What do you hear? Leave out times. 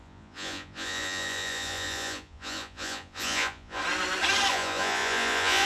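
Cordless drill running a hole saw through a white-finished panel: a whining run in several short bursts.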